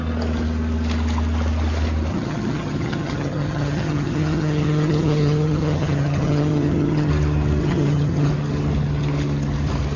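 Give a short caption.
Water splashing and churning as a swimmer swims freestyle, arms stroking and legs kicking.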